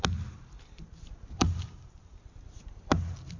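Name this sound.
axe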